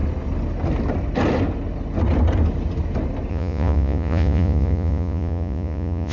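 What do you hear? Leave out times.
Labrie Expert Helping Hand automated arm on a CNG Mack LEU garbage truck lifting a recycling cart and dumping it into the hopper, with repeated loud bangs as the cart is shaken and its contents fall in, over the steady running of the truck's engine and hydraulics.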